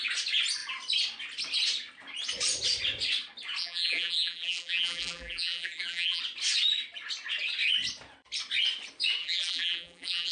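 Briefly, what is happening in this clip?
A room of small pet parrots, budgies among them, chirping and chattering continuously in many overlapping high calls, with a few soft thumps.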